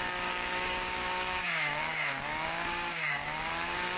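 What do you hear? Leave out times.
Robin NB411 brush cutter's small two-stroke engine running.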